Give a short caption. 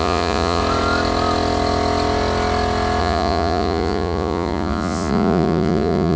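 Steady, even machine drone of an engine or motor running nearby, holding one pitch throughout.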